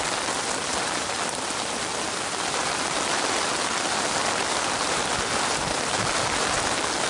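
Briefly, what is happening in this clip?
Steady rain falling on a water surface: an even hiss of countless drops, unbroken throughout.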